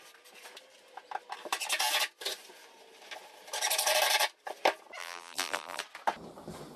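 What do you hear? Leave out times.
Cordless drill driving screws into the wooden bed platform, in many short runs with brief stops between them.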